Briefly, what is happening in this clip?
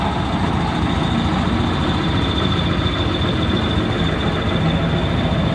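Cessna Skyhawk II's four-cylinder piston engine and propeller running steadily at low power, heard from inside the cabin as a constant drone with a steady high whine above it.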